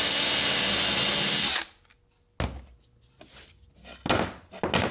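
Electric drill running steadily as a twist bit, reground to a brad-point tip, cuts into melamine-faced particleboard, cleanly by the sense of it. The drill stops about two seconds in. Then come a few sharp knocks and scrapes as the board is handled on the bench.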